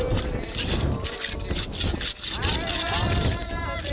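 Repeated rough scraping strokes of a hand tool on concrete, as a worker seals the tomb, over wind rumbling on the microphone.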